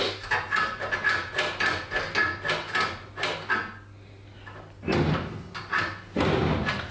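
Nissan Silvia S15's bonnet catch being worked by hand: a run of quick metallic clicks and rattles with a faint ring, then two louder clunks about five and six and a half seconds in.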